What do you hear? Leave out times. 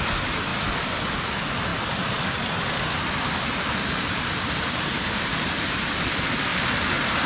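Small forest waterfall rushing steadily over a rock ledge.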